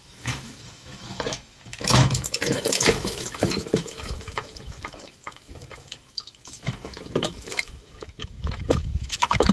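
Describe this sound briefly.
Cap clicks, plastic handling and fuel being poured as a Stihl string trimmer's fuel tank is emptied and refilled.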